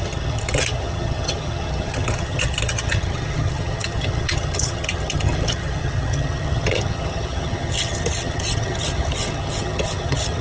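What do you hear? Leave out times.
A flat metal pry blade chipping and scraping laser-loosened back glass off an iPhone 11: irregular sharp clicks and scrapes over a steady low hum.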